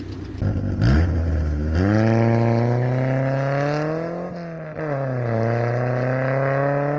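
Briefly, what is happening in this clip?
Chevrolet Corsa 1.6 four-cylinder engine on an open dual exhaust, driven past and revved hard.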